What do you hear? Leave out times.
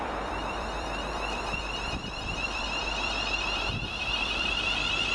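Class 350 Desiro electric multiple unit pulling away and passing close by, its traction equipment giving a steady high whine over the rumble of the train.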